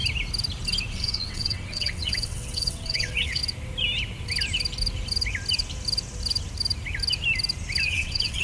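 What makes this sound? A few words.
insects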